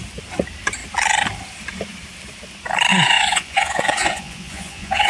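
Young raccoon making about four short, harsh churring calls during rough play with a hand, the longest a little past two and a half seconds in.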